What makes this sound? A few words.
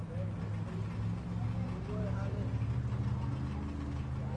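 outboard motor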